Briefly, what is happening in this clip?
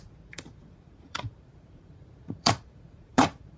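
Hands squeezing and pressing thick white slime with clay slices on top.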